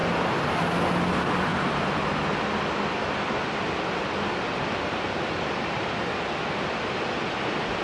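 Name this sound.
traffic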